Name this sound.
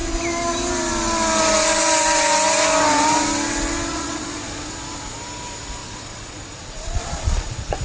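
drone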